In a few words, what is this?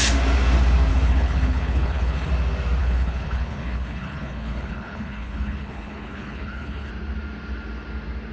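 train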